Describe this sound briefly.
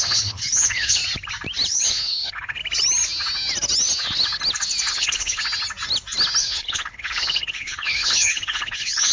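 Bird-trapping lure recording of many small songbirds chirping and twittering at once: a busy, unbroken chorus of high, quick rising and falling notes.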